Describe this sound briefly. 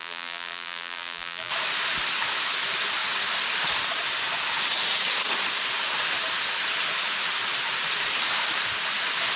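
Steady rush of a rocky stream with a small waterfall. A few brief rustles of tent fabric and poles being handled.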